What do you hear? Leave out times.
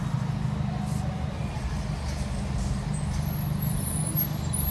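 Low, steady drone of a straight-piped Nissan Sentra B17 exhaust (muffler deleted), heard from inside the cabin while creeping at low revs in traffic.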